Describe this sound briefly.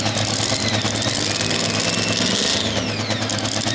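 Supercharged engine of a super modified two-wheel-drive pulling truck running loudly.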